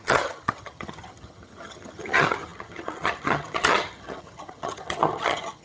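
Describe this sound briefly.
A cardboard retail box being handled and opened by hand: an irregular run of taps, scrapes and rustles as the box is pulled apart and its inner packaging slid out.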